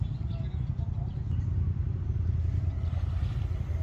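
Off-road vehicle engine running steadily at low revs: a continuous deep rumble.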